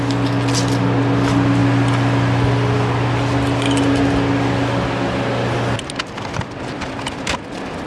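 A steady low machine hum that cuts off suddenly about six seconds in, followed by a few light knocks and rattles.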